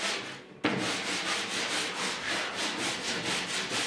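Table saw cutting a timber board: a loud, harsh steady noise with a quick even pulsing. It drops away briefly just before a second in, then comes back abruptly.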